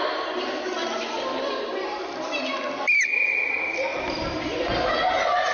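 Indistinct children's chatter and movement echoing in a large gym hall, with one short high squeak about two and a half seconds in that drops in pitch and then holds briefly.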